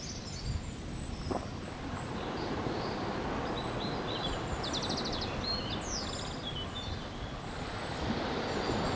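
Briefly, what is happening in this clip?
Small birds chirping throughout over the wash of ocean surf.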